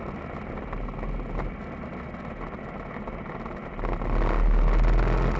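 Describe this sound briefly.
Motorcycle engine running steadily while riding, heard from a camera mounted on the bike, with wind noise on the microphone.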